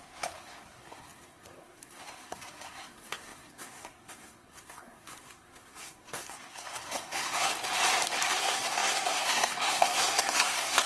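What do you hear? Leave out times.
Paper food wrapper crinkling and rustling as it is handled, in spells with quieter gaps.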